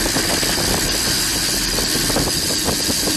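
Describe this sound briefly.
Wind rushing over a bike-mounted camera's microphone, with tyre and road noise from a road bicycle riding at speed.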